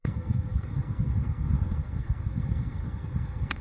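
Outdoor evening ambience: a low, uneven rumble with faint, high bird chirps repeating through the first three seconds. A single sharp click sounds near the end.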